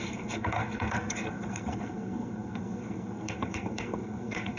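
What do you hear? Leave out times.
Plastic push-buttons on a Maytag MBD8959SFH dishwasher's removed control panel clicking as they are pressed again and again, springing back each time.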